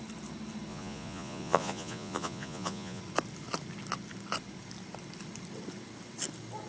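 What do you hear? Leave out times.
A dog gnawing a rawhide chew: irregular crunches and clicks of teeth on the chew.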